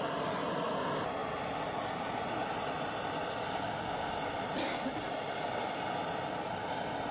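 Handheld gas torch on a gas canister burning at full flame, a loud steady rushing hiss.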